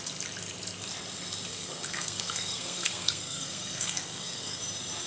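Whey from milk split with lemon juice pouring through a cotton cloth and strainer into a vessel below, trickling and dripping faintly, with a few small drips.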